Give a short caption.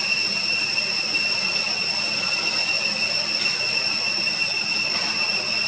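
Steady high-pitched drone of an insect chorus in tropical forest trees: a continuous whine on several fixed tones that never breaks.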